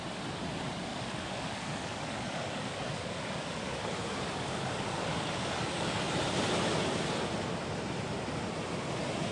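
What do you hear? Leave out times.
Ocean surf breaking and washing in over a beach of rounded cobbles.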